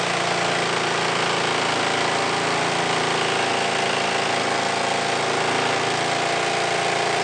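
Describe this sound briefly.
Electric jigsaw running steadily as its blade cuts through a wooden board.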